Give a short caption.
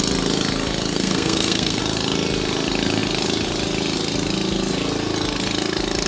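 An engine running steadily at a constant speed, a continuous mechanical drone.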